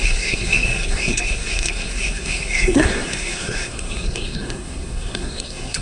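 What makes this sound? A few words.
fishing reel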